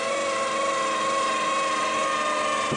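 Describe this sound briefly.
Electric motor of a power flip windshield on a side-by-side whining steadily as it drives the windshield down to closed.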